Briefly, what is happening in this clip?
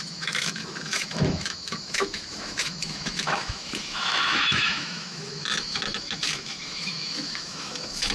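Scissors snipping through plastic shade netting, faint small irregular clicks with rustling of the mesh as the excess is trimmed away.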